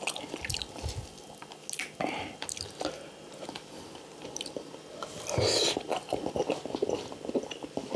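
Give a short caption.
Close-up chewing and crunching of crispy pata (deep-fried pork knuckle) and rice, with many short sharp crackles of the crisp skin between softer chewing.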